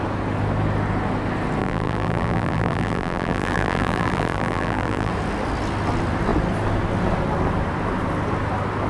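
A steady low engine hum over outdoor street noise.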